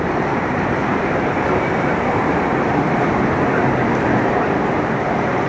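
Busy city street ambience: a steady wash of road traffic noise from cars passing on the adjacent street.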